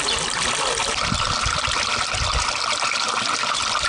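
Steady rushing, trickling noise of running water, with a few low bumps underneath between about one and a half and two and a half seconds in.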